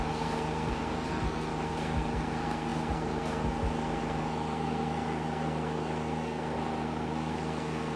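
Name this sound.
skid steer engine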